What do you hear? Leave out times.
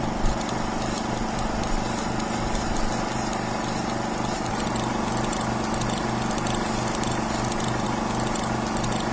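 Film projector running, a steady hum with a fast, even clatter, with louder irregular crackles in two stretches.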